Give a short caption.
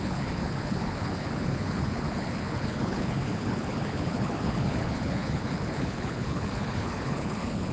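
Steady rush of river water pouring over a low concrete weir and churning white in the channel below.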